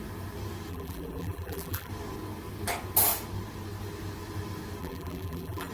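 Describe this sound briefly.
Steady low rumble of a commercial wok range and kitchen ventilation, with a few sharp metal clinks of a ladle against the pans.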